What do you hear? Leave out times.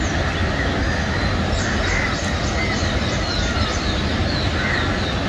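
Outdoor bird chorus in garden trees.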